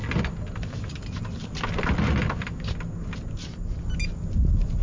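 Knocks, scrapes and thumps of a large 1/5-scale RC car being handled and slid across a pickup's plastic bed liner, with a heavy thump about two seconds in and a low thump near the end. A quick run of small clicks comes just after four seconds.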